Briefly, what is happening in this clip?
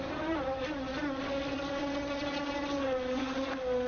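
Brushless electric motor of an RC speedboat running at speed, a steady high whine that wavers in pitch as the boat turns.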